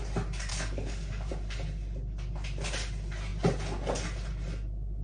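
Packaged protein bars being handled and put away out of sight, with knocks and rustling: a sharp knock at the start, rustling and small clicks through the middle, and another knock about three and a half seconds in, over a steady low hum.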